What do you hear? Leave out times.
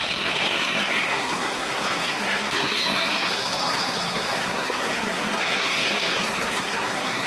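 Steady rush of flowing water.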